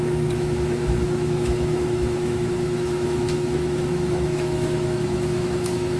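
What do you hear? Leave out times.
A person eating crispy fried crab: chewing and crunching, with scattered sharp clicks at irregular moments, over a steady low hum.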